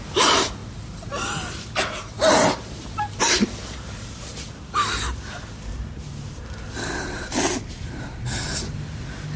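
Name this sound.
breathing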